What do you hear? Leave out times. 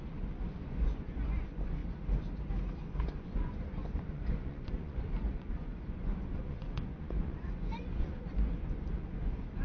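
Steady low rumble inside the cabin of an Airbus A321-211 taxiing on the ground, its CFM56 engines at idle.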